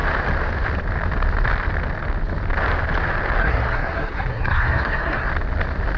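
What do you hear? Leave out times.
Wind rushing over the camera microphone on a hang glider in flight.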